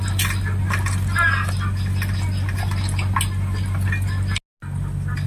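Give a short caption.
Soft eating sounds, hands working rice on steel plates and chewing, with hens clucking now and then and a steady low hum underneath.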